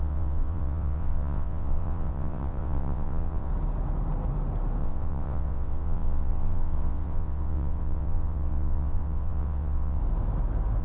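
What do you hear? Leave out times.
Steady low road and engine rumble inside a Nissan Navara pickup's cabin, cruising on an expressway.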